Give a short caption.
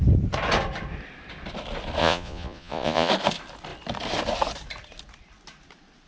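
Aluminium extension ladder being climbed: irregular clanks and clinks of gloved hands and boots on the metal rungs.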